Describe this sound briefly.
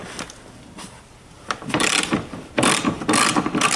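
A socket ratchet clicking in short runs, with metal tool clinks, as the nut holding the battery cable at the under-hood fuse box junction is loosened.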